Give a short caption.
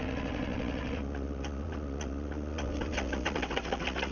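Excavator diesel engine running under load while a hydraulic reciprocating cutter bar on its boom chatters rapidly, its toothed blade shearing through brush and small trees.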